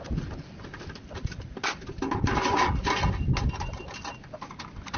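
Aviation snips (tin snips), which the roofer calls blunt, cutting a steel flashing tray: a run of irregular sharp clicks and crunches as the jaws bite through the sheet, with the loose metal rattling.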